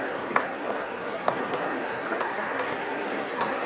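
Table tennis rally: the ball clicking sharply off the paddles and table, about one hit a second in an uneven rhythm, over the steady hubbub of a public space.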